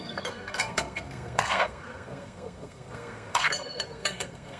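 A metal skimmer scooping and turning plov in a kazan, scraping and clinking against the pot wall a few times, over a soft sizzle from the hot rice.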